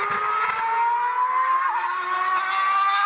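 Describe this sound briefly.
Ferrari F138 Formula One car's V8 engine at high revs, a high screaming note that climbs steadily and drops back with each upshift, several times in a row as the car accelerates.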